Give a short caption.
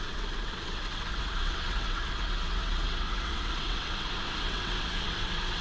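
Go-kart engine running steadily at racing speed, heard through a helmet-mounted camera with heavy wind rush and low buffeting over the microphone.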